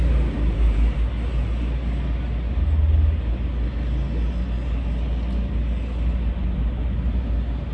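Low, steady background rumble with a faint hiss, swelling briefly about halfway through.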